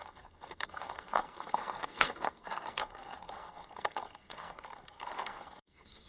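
Raw crab pieces being mixed by hand on a steel plate: soft squishing with irregular sharp clicks of shell against shell and plate, stopping suddenly about five and a half seconds in.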